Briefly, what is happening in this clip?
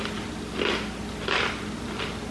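Chewing of hard, crunchy sourdough pretzel pieces (Snyder's of Hanover Nashville Hot), with about a dozen irregular crunches that grow weaker later on.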